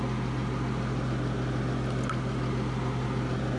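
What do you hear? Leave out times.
Kitchen fan running with a steady low hum.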